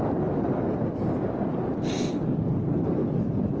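Wind buffeting the phone's microphone: a steady low rumble, with a brief hiss about two seconds in.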